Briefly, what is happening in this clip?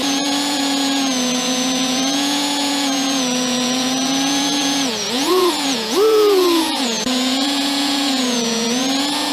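Electric motors and propellers of a small FPV quadcopter running with a steady whine, the pitch rising and falling with the throttle.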